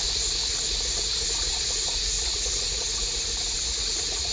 Beitou, Taipei - Morning
Natural ambient sounds of the morning in the mountains Sony PCM D50 + Soundman OKM II